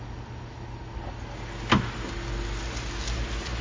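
Steady low hum inside a parked car's cabin, with a single sharp click about two seconds in.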